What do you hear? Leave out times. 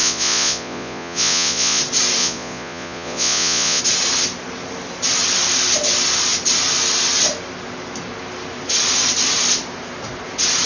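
Compressed-air gravity-feed paint spray gun hissing in repeated short bursts as the trigger is pulled and released on each pass, over a steady low hum.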